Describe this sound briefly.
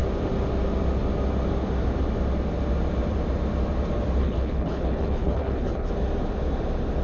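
Hino heavy tractor-trailer truck driving on the expressway, heard from inside the cab: a steady drone of engine and road noise with no changes.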